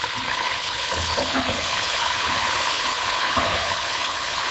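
Water added to browned onions in hot oil, sizzling in a steady hiss while a wooden spatula stirs and knocks softly in the pot. The water is loosening the browned onions so they give up their colour.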